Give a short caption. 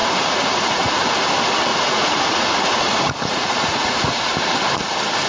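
Mountain stream tumbling over rocks in small waterfalls: a steady rush of water.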